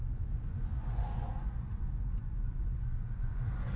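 Car driving, a steady low rumble of engine and road noise heard inside the cabin.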